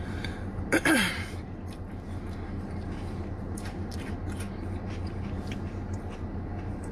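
Steady low hum inside a car, with faint clicks and mouth sounds of someone eating ice cream. A short vocal hum with falling pitch comes from the woman about a second in.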